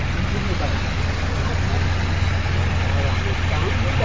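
A steady low hum like an idling engine, with faint voices talking in the background.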